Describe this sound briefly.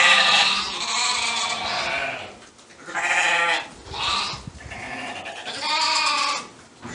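A flock of Shetland sheep bleating, one quavering call after another with only short pauses between them.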